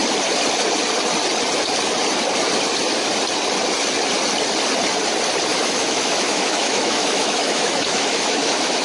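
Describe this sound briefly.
Shallow rocky stream flowing steadily over stones in a continuous rush of water, with a few faint clicks here and there.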